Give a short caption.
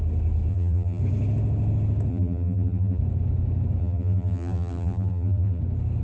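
A 1964 Chrysler 300K's cross-ram 413 V8, heard from inside the cabin while driving, running steadily.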